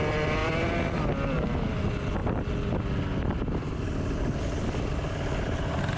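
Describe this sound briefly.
Several dirt bike engines racing at once, each revving up and dropping back again and again, so the pitch keeps rising and falling, over a steady low drone.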